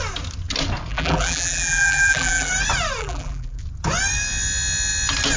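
Wood-Mizer LT35 sawmill's hydraulic pump whining as the hydraulics move the log on the bed. Its pitch sags under load several times and climbs back when released, and it cuts out briefly twice. A steady low rumble runs underneath.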